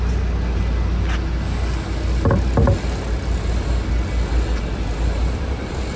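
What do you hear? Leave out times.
Urban road traffic: a steady low rumble from buses, cars and electric scooters.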